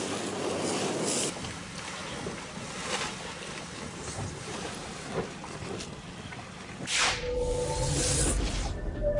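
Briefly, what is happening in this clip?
Wind buffeting the microphone and water rushing and splashing past racing sailing catamarans, changing abruptly at cuts between shots.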